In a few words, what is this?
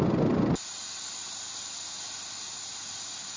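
tyre deflation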